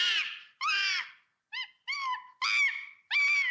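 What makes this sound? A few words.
monkey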